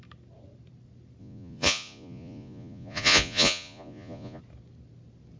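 Dry-fire clicks of an HK P30SK pistol's trigger and action: one sharp metallic click about one and a half seconds in, then a quick cluster of three or four louder clacks about a second and a half later, and a faint click near the end.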